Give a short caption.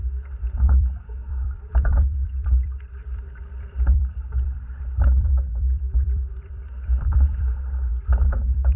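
A Fluidesign single racing scull being rowed: water rushes along the hull over a low rumble on the boat-mounted microphone.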